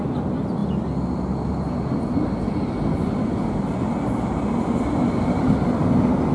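MTR Light Rail car pulling away from the stop and passing close by: a steady rumble of wheels and running gear that grows louder as it goes past, with a faint steady high whine. A brief hiss near the end.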